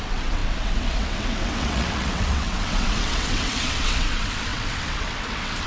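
Wind rumbling and buffeting on the microphone over an even wash of outdoor traffic noise.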